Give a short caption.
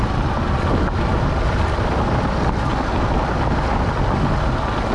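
Motorcycle being ridden at steady speed, its engine running under a steady rush of wind on the microphone.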